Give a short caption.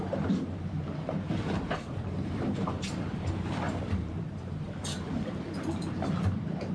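Boat's outboard engine idling with a steady low hum, under scattered short sharp noises.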